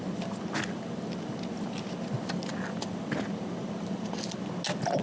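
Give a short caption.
Hand trowel spreading potting soil in a clear plastic seed box.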